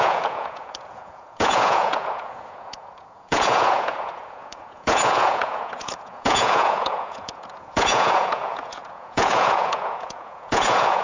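Glock 19 Gen 5 9mm pistol firing eight slow aimed shots about one and a half seconds apart, each sharp report trailing into a long ringing decay as the rounds strike steel plate targets.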